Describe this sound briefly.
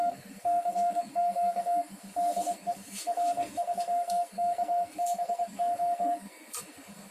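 Morse code CW sidetone from a ham radio transceiver.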